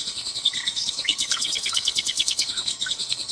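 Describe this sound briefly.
Common nightingale singing.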